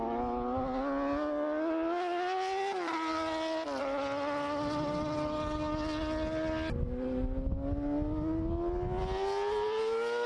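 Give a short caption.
Racing sport motorcycle engines revving high, climbing in pitch through each gear with a sudden drop at every shift, again and again.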